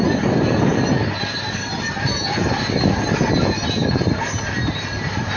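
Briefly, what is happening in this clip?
Caterpillar crawler bulldozer working, its engine running under steel tracks that squeal and clank continuously, with steady high-pitched squealing tones over the rumble.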